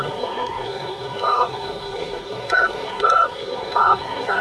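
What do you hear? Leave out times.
Flip phone keypad tones as a number is dialled.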